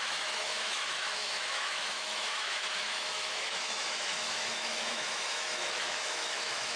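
Canister vacuum cleaner running steadily: a loud rush of air with a steady whine, its floor head being pushed over a tile floor.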